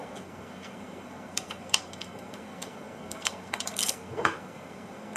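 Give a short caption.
Scattered light clicks and taps from the plastic housing of a Hakko 802 desoldering gun being handled as its cover is seated and cover screws are set in place.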